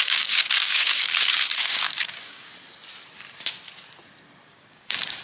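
Aluminium foil crinkling and crackling as it is wrapped tightly around a potato, for about two and a half seconds. Then it goes quiet apart from a single tap, and a new noise starts abruptly near the end.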